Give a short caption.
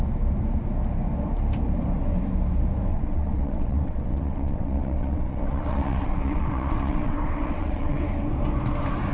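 Steady low rumble of a road vehicle's engine and tyres, heard from inside the cab as it drives along.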